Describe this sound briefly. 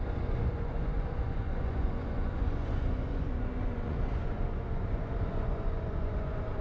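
Motorcycle running steadily at road speed, with heavy wind rumble on the microphone.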